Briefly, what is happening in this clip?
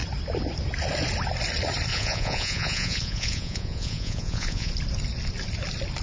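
Huskies wading and swimming, with light irregular water splashing and sloshing over a steady low outdoor rumble.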